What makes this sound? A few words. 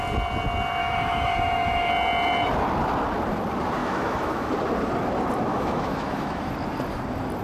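level crossing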